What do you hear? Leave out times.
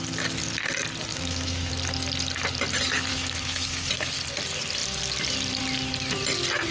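Sliced onions sizzling as they fry in hot oil in a nonstick wok, stirred with a metal spatula that scrapes and clicks against the pan.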